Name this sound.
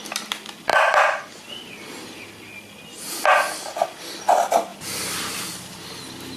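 power drill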